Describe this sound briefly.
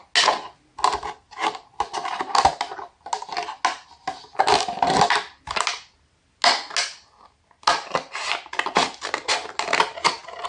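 Scissors cutting down the side of a clear plastic drink cup into strips.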